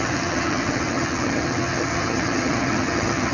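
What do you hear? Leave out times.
Heavy diesel engine of earthmoving machinery, a motor grader, running close by at high, steady revs.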